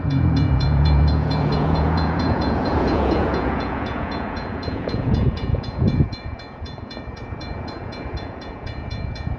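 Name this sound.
crossing bell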